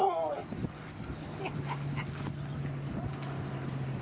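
A dog's short whining cry, falling in pitch, right at the start, amid dogs milling and sniffing. A steady low drone runs through the second half.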